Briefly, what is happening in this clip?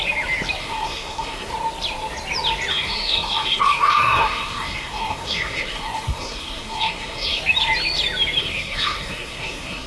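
A chorus of birds calling and chirping, with quick high chirps and trills over a steady run of short, evenly spaced mid-pitched pips.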